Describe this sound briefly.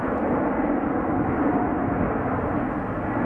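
Boeing 787-9 airliner's GEnx-1B jet engines at takeoff power during the takeoff roll, rotation and climb-out: a loud steady rumble with faint whining tones.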